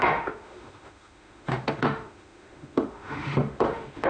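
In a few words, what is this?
card scraper burnishing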